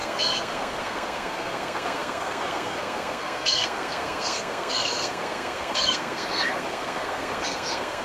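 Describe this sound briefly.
Steady rush of a waterfall, with about ten short, high bird chirps scattered over it.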